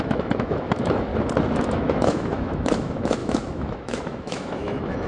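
Fireworks and firecrackers going off all around without a break: constant crackling with sharp bangs several times a second.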